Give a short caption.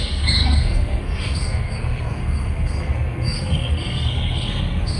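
Green parrots calling in a tree: many short shrill chirps with a few harsh screeches scattered through.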